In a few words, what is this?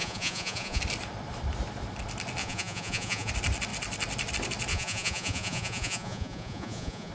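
comb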